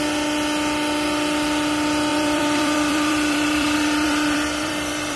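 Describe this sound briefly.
Hydraulic power unit of a vertical clothing baler running with a steady machine hum.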